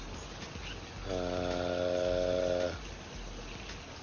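A man's drawn-out 'uhhh' at one steady pitch, held for about a second and a half from just over a second in: a hesitation while he searches for a word. Faint low background noise around it.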